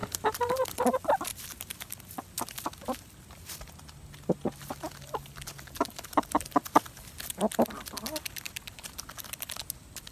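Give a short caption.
Buff Orpington hens clucking in three short bouts, with many sharp clicks of beaks pecking at sunflower seeds in between.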